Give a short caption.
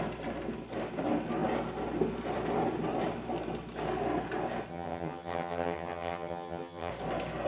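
HAVA R01 compact countertop dishwasher running a wash cycle: a steady motor hum under water spraying and splashing against the dishes and door.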